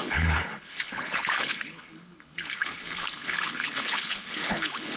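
A wet lift-net's mesh being handled by hand among reed stems: rustling and small clicks, with water dripping and trickling off the net.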